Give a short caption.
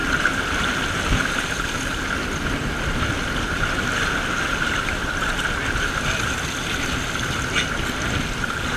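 Water rushing and splashing right at the waterline alongside a sportfishing boat running slowly ahead, with the steady hum of its engine, as a blue marlin is held by the bill so water flows through its gills.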